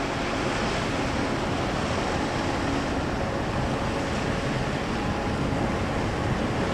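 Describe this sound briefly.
Steady rushing of wind on the microphone and canal water.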